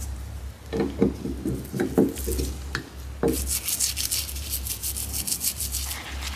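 A few light knocks of a metal screwdriver against a drinking glass of ammonia, then from about halfway a toothbrush scrubbing the screwdriver's plastic handle in quick strokes, brushing off the ammonia-softened white coating of a decomposing cellulose acetate butyrate handle.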